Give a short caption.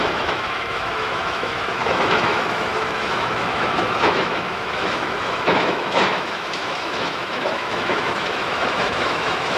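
Hydraulic demolition excavator tearing into a brick building: a continuous din of crunching, scraping masonry and timber over the machine's running engine, with frequent crashes of falling debris.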